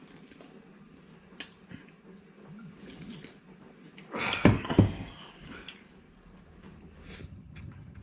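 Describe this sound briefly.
Small clicks and clinks of people eating at a table: chopsticks against bowls and dishes.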